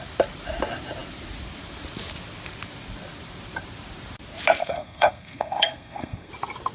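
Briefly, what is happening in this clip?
Hardwood strips of cherry and maple being flipped over by hand and set down on steel pipe clamps, giving scattered light wooden clacks and knocks.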